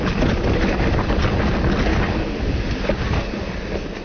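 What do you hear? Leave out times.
Mountain bike riding down a dirt trail, heard close up: wind rushing over the microphone, tyres rolling and the bike rattling over bumps.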